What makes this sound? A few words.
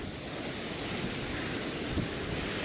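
ocean surf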